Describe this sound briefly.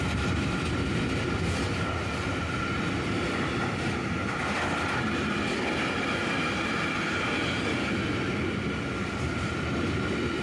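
Long container freight train passing at speed: a continuous rumble and rattle of wagon wheels on the rails, with a steady high whine running through it and scattered clicks.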